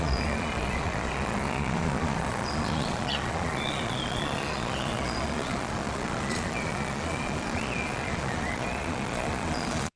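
Woodland songbirds calling and singing in short chirps and phrases over a steady outdoor background noise, with a brief dropout near the end.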